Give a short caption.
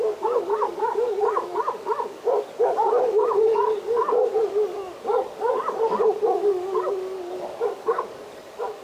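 Several domestic dogs barking and howling together, their calls overlapping in bouts.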